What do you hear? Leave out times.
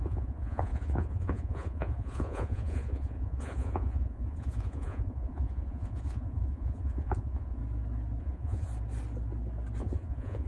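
Hands handling a thick, painted concertina-fold art journal: paper rustling and sliding, with soft taps and crinkles as the folded pages are opened out and pressed flat.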